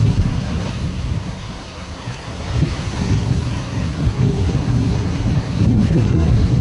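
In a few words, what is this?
wind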